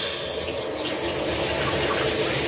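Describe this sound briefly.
Toilet tank refilling through its fill valve after the water supply has been turned back on.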